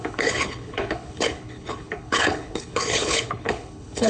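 Metal spoon stirring and scraping a crumbly green gram and rice flour mixture against the sides of a metal pot, in a run of irregular scrapes and clinks.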